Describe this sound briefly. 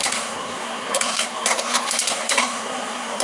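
Slide projector and camera fired in turn by an automatic trigger.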